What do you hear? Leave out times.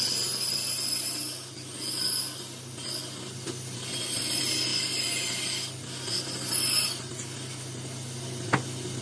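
Bandsaw running with a steady motor hum while its blade cuts through a small block of wood.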